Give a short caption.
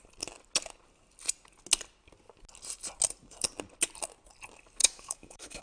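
Close-up eating sounds of soy-sauce marinated raw crab: crunching and biting into the shell, with chewing, in a dense run of sharp clicks and crackles.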